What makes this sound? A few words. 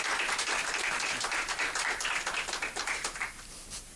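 applause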